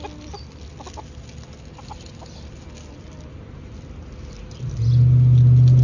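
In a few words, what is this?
chicken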